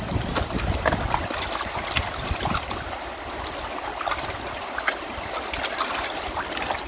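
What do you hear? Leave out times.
Shallow river running steadily over stones.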